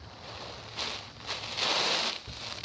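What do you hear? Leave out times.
Typhoon wind and heavy wind-driven rain, coming in surges.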